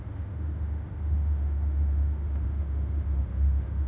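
A low, steady rumble with a faint hum above it, growing louder about a second in.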